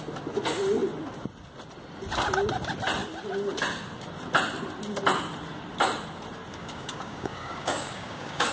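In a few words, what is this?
pigeon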